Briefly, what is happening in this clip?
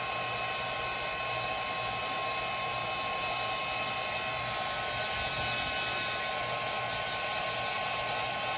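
Heat gun running steadily, blowing hot air with a rushing noise and a few steady whining tones from its fan, smoothing the inside of a paraffin wax lantern.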